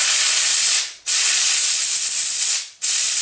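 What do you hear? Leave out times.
Compressed air blowing through the passages of a Stihl chainsaw carburetor in short blasts.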